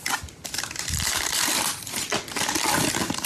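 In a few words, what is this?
card pack wrapper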